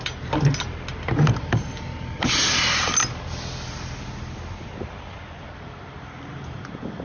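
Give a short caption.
Rear swing doors of a Vanguard Cool Globe refrigerated semi-trailer being shut and latched by hand. A few sharp metal clanks and knocks come first.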